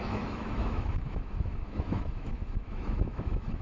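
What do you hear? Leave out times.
Wind buffeting the microphone in irregular gusts over a steady background rumble of vehicle traffic.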